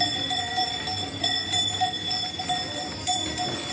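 Galician wooden ox cart rolling past, its axle turning against the wooden body and giving off a steady, pulsing squeal: the traditional "singing" of these carts, made by wood rubbing on wood.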